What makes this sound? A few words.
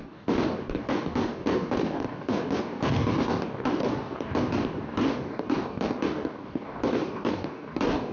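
firework cake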